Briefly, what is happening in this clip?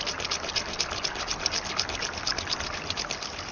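A small piece of deer bone being rubbed and ground against a flat stone.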